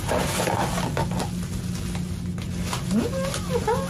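Plastic packaging being handled and opened, with a cluster of sharp clicks and crinkles in the first second and scattered clicks after. A short wavering, gliding high sound comes near the end.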